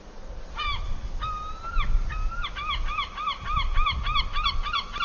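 A bird giving honking calls: a few single and drawn-out calls, then a quick steady series of about three honks a second from about two and a half seconds in, over a steady low rumble.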